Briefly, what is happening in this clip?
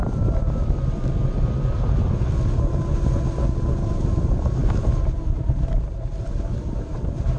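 Onewheel electric board riding over grass: the hub motor whines, its pitch rising and falling with speed, under heavy wind rumble on a microphone mounted on the board.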